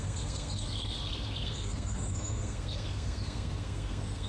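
Birds chirping in the background over a steady low hum, with short high chirps scattered throughout.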